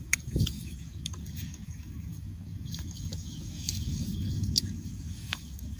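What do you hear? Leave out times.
Hands handling irrigation control wires and small plastic wire connectors: scattered light clicks and rustles, irregularly spaced, over a low steady rumble.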